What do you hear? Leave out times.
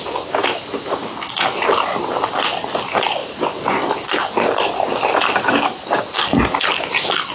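Close-miked chewing of steamed vegetable momos, with many irregular wet mouth clicks and smacks.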